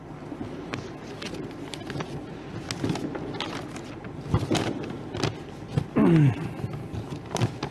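Scattered knocks, clicks and rustles of people settling into seats at a stage table and at a lectern, over low hall noise. One short squeak falling in pitch about two-thirds of the way through is the loudest sound.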